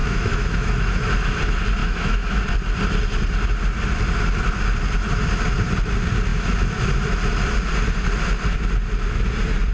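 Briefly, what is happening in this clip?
Kawasaki Versys 650 ridden at a steady road speed, heard from a camera on the bike. Its parallel-twin engine drones under a heavy, constant rush of wind noise, with no revving up or down.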